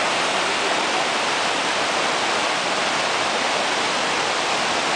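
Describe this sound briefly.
Waterfall and mountain stream rushing over granite boulders: a loud, steady wash of white water.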